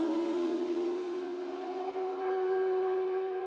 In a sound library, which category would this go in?
Sound effects > Vehicles